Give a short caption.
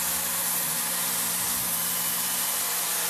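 CNC mill spindle running steadily while a small end mill takes a very light finishing pass around an aluminium pocket, barely cutting, with a steady hum under a loud even hiss.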